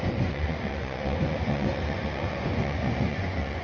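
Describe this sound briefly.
JR East E231 series electric multiple unit pulling out and rolling past close by: wheels clacking over the rail joints under a steady rumble, with a faint whine from its traction motors and inverters.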